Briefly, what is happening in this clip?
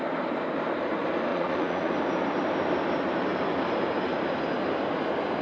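A Tohoku Shinkansen high-speed train passing along the viaduct at speed.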